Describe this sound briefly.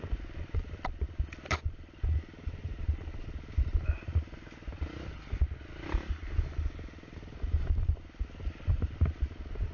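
Dirt bike engine revving up and down as it is ridden hard over a rough trail.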